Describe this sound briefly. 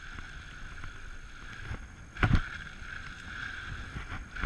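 Giant Trance 29 mountain bike descending a dirt trail: tyres rolling and crunching over the ground, bike rattling, and wind on the camera microphone. Several sharp knocks from hitting bumps.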